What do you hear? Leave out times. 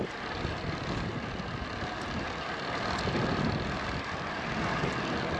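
Steady rushing road noise from riding a bicycle.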